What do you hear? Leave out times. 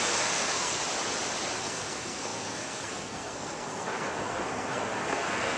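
Ocean surf on a beach.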